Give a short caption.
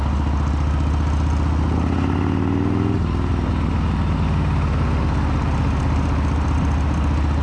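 Harley-Davidson V-twin motorcycle engine running under way in traffic, its pitch rising several times as it accelerates.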